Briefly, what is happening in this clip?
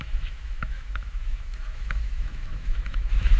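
Skis carving and scraping down steep snow: a swishing hiss that swells and fades with each turn.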